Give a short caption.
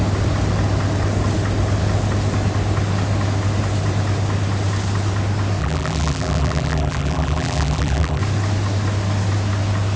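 Steady jet aircraft engine noise at an airport.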